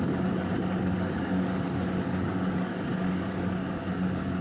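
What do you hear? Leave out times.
Kubota DC70 rice combine harvester running steadily as it cuts and threshes, its diesel engine a constant drone under the noise of the working machinery.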